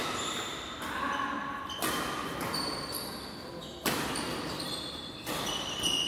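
Badminton rally play: rackets smacking shuttlecocks every second or so, with short high shoe squeaks on the court floor, all echoing in a large hall.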